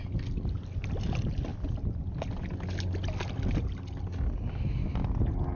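Small redfish splashing at the surface beside a kayak as it is reeled in and lifted out of the water, with quick irregular splashes throughout, thickest in the middle. A steady wind rumble on the microphone runs underneath.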